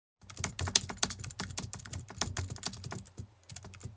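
Computer keyboard typing: a quick, irregular run of clicks that starts and stops abruptly, with a short pause about three and a half seconds in.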